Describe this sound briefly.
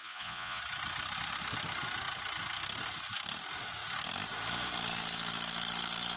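Mahindra Arjun tractor's diesel engine running lightly.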